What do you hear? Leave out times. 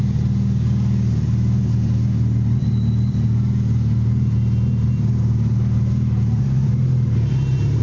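Suzuki Hayabusa's 1340 cc inline-four engine idling steadily, an even low hum.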